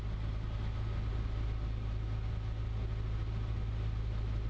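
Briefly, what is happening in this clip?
Cessna 150D's Continental O-200 four-cylinder engine and propeller droning steadily, heard inside the cockpit with airflow noise, on approach to landing.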